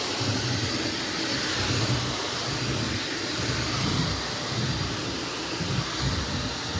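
Shark Navigator Lift-Away Professional upright vacuum cleaner running steadily while it is pushed back and forth over a hardwood floor.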